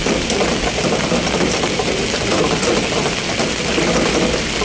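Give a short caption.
Steady rain falling, a dense, even patter of many small drops striking a surface.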